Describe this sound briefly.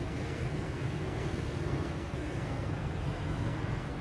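Steady city street traffic, mostly a low rumble of engines, with a few short high-pitched beeps scattered through it.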